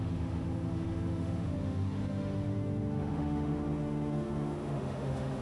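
Yamaha AR250 jet boat under way across choppy water: a steady engine drone with several held tones, over the rush of water and wind.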